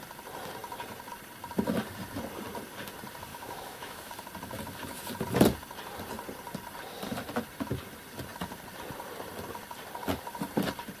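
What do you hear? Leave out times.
Kittens scrambling and playing over felt boots and a pile of clothes: scattered light scratching, rustling and soft paw patter.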